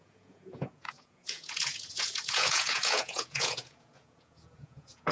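Crinkling and rustling of a plastic card sleeve as a trading card is handled and slid into it, with a faint click about half a second in and a short rustle near the end.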